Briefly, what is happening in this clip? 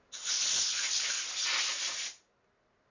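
Compressed-air blow gun hissing as it blows water out of the passages of freshly washed carburettor parts. Three long blasts.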